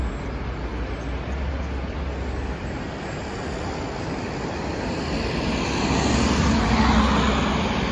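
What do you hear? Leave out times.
Road traffic noise: a steady rumble of passing vehicles.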